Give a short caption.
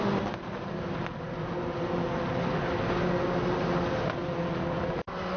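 Racing car engines running hard at high revs as cars pass on the circuit.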